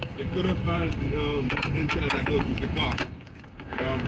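Sharp metallic clicks and taps of screws being worked out of and handled on a car radio's steel mounting bracket. There are several quick clicks in the middle and one louder click just past three seconds, with a faint voice in the background.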